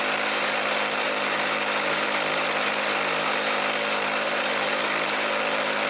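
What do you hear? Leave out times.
A motor engine runs steadily at one unchanging speed.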